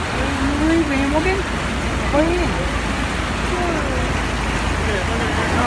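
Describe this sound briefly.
Steady rush of water from a fountain jet splashing onto rock and into a pool, with scattered voices of people around.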